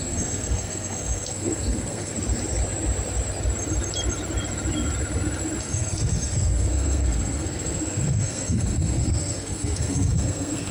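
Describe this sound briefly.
Insects trilling in a steady, high, pulsing buzz, with short chirps now and then over it and intermittent low rumbles underneath.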